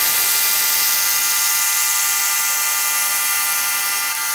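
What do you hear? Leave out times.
Vertical milling machine running with a steady whine from its motor and drive.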